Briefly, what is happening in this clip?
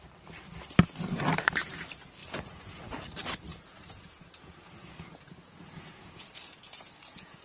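Scattered clicks, knocks and scrapes of a climber moving up conglomerate rock close to the microphone: hands and shoes on the rock and climbing gear on the harness knocking.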